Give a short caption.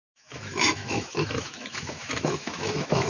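A pen of young spotted piglets crowding together, grunting and squealing in a dense, irregular chorus.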